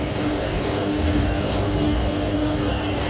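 Steady low background rumble with a faint steady hum, the room's ambient noise picked up through the microphone.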